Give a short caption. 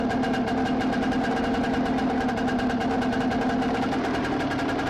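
Dirt bike engine running steadily at a low, even pitch, loud and close to the microphone.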